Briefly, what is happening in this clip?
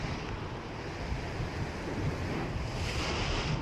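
Sea surf breaking and washing over rocks, with wind buffeting the microphone.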